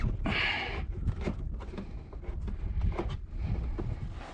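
Hands working a new pleated panel air filter into a plastic airbox: scattered clicks and light scrapes of plastic, with a short rustle about half a second in.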